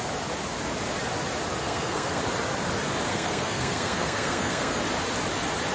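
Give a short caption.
Steady rush of running and splashing water from an indoor waterpark's slides and water-play structure, with no distinct events and growing slightly louder.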